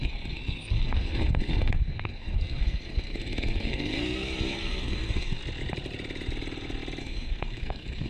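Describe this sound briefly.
Trials motorcycle engine running at low revs with repeated short throttle blips as the bike picks its way through a slow section. Frequent sharp knocks and clatter come from the bike over the rough ground.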